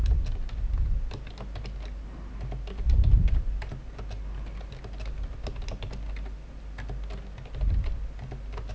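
Typing on a computer keyboard: irregular runs of key clicks, with a few low bumps, the loudest about three seconds in.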